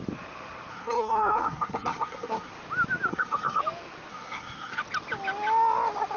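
A chicken calling: a long, drawn-out call about a second in, a quick run of short clucks around the middle, and another long call near the end.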